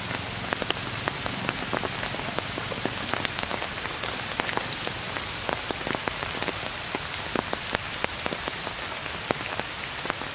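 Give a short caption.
Steady rain falling on forest leaves, with many separate drops ticking.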